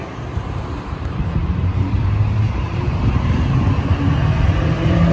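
A Sydney Trains Waratah electric train running past and pulling away, its rumble building from about a second in, with a motor whine that grows louder and rises slightly in pitch as it gathers speed.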